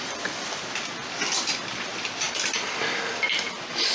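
Light scattered clicks and metal ticks from the cam chain and cylinder head being handled as the head is worked off the engine, with a short rustling scrape about four seconds in.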